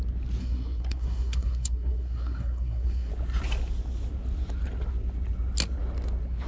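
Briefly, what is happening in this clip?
Steady low wind rumble on the microphone, with a few sharp clicks and taps from handling the spinning rod and reel.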